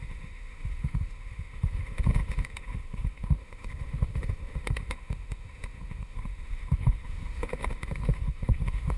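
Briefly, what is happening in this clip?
Downhill mountain bike with a dual-crown fork rolling fast over a loose gravel track: a constant rumble and clatter of tyres on stones, the bike rattling over the bumps.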